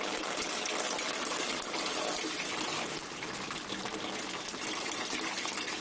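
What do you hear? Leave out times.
Pond water spraying out of the PVC pipe's fittings and splashing down through a plastic net pot into the tray below: a steady rushing, splattering water sound.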